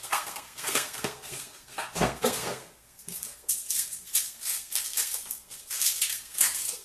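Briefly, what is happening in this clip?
Crackling and rustling of a cardboard hobby box of hockey trading cards being opened, its wrapped packs pulled out and one torn open, with cards handled.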